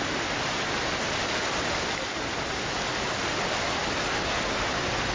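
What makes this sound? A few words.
fountain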